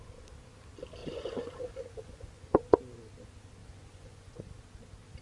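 Water sloshing and gurgling, muffled as heard through an underwater camera, as hands lower a peacock bass into the water and release it. Two sharp knocks come close together a little under three seconds in, with a fainter one later.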